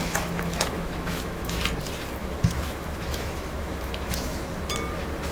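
Spatula folding thick cake batter in a glass bowl: soft wet squelches and light clicks against the glass, with one dull knock about two and a half seconds in.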